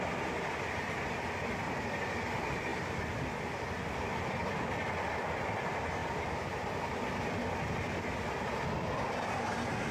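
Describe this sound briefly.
The Shatabdi Express's LHB coaches rushing past on the adjacent track, heard from aboard another train: a loud, steady rush of wheel and air noise with wheels clattering.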